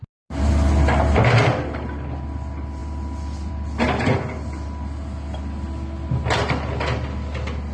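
Komatsu PC130-7 excavator's diesel engine running under load as the boom and arm are worked. The sound starts abruptly about half a second in, with louder surges about a second in, around four seconds and near the end.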